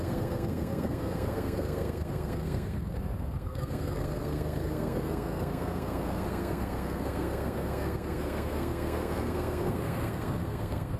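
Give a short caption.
Go-kart engine running hard through a lap, its pitch rising under acceleration and dropping as it eases off for corners, over a constant low rumble from the ride.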